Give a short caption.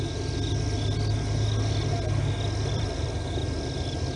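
Night insects, likely crickets, chirping in short repeated calls over a steady low hum.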